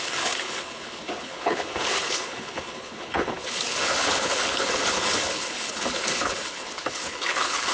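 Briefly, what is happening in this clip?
Irregular rustling and light crackling of leaves and twigs.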